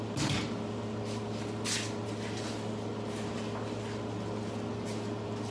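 A single sharp knock about half a second in, with a fainter click about two seconds in, over a steady low hum.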